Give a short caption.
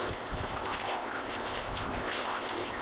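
Shallow seawater sloshing and splashing close to the microphone in many small, irregular splashes, with some wind on the microphone.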